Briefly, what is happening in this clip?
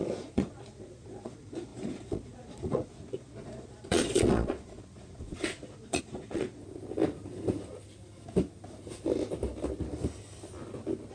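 Cardboard toy box being worked at by hand.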